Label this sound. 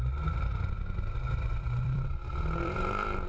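diesel exhaust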